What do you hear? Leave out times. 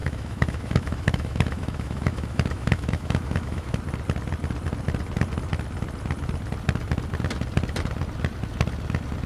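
Harley-Davidson Forty-Eight's air-cooled V-twin idling through Vance & Hines exhausts with an uneven, choppy beat.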